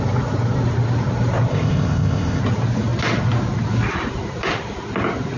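Homemade magnet motor machine running, its flywheel and linkage turning with a steady low hum. Three sharp clicks come about three, four and a half and five seconds in, and the hum drops about four seconds in.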